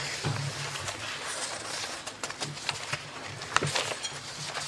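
Paper rustling and sheets being handled close to a table microphone, with scattered crackles and a sharper click about four seconds in.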